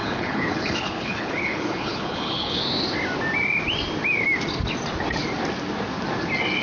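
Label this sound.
bird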